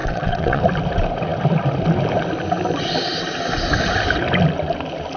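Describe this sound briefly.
Scuba divers breathing through regulators underwater.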